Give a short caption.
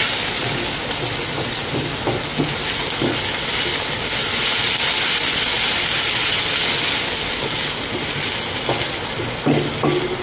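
Chopped onion frying in hot oil in a stainless steel kadhai, sizzling steadily while being stirred with a silicone spoon, with short scraping stir strokes against the pan.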